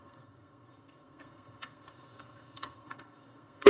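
A few faint, scattered clicks and ticks over quiet room tone, followed near the end by a man's voice starting to speak.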